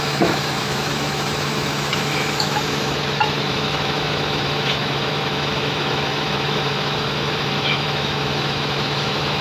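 Steady machine hum in a workshop, with a handful of short metallic clicks as an adjustable spanner works a fitting on a steel valve manifold block; the sharpest click comes about three and a half seconds in.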